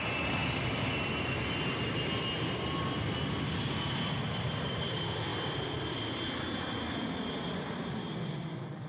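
Jet airliner passing high overhead: a steady rushing noise with a high whine, swelling in at the start and easing off near the end.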